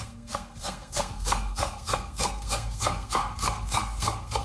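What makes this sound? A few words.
knife chopping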